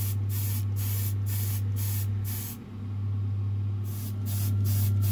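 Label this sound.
spray paint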